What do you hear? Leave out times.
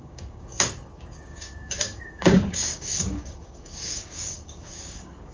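Hand-work handling noises while regripping a golf club: irregular light clicks, knocks and rustles, with a few louder knocks, over a faint steady hum.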